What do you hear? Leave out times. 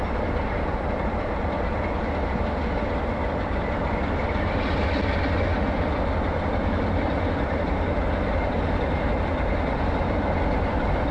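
Class 47 diesel locomotive engine running under power as a loco-hauled train pulls away, the engine and rail noise growing steadily louder as it comes closer.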